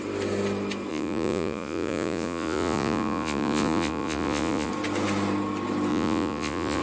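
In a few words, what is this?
motor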